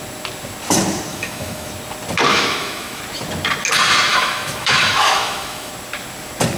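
Handling noises from a pair of 25-pound dumbbells being gripped off a wooden floor and pressed overhead: five short, sharp sounds a second or so apart, each dying away in the echo of a large hall.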